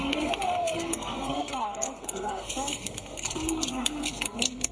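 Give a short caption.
People's voices talking throughout.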